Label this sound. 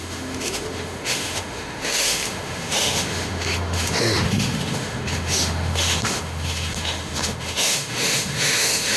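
dry leaves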